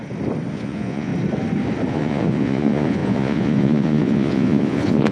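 Wind buffeting the microphone on a fast ride, a steady rush that grows a little louder and crackles near the end. A faint rising whine, the Jetson Bolt Pro's electric motor speeding up, shows about half a second in.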